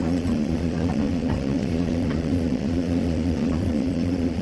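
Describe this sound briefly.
Hyundai hydraulic excavator's diesel engine running steadily under digging load with a constant low drone, as the bucket cuts into a hillside of earth and rock. A few sharp knocks of stones and dirt falling come through the engine sound.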